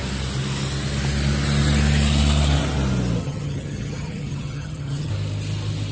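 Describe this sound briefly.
A motor vehicle passing by.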